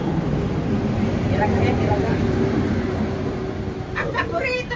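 A vehicle engine running with a low rumble and a steady hum, loudest in the middle, under people talking; the voices get louder near the end.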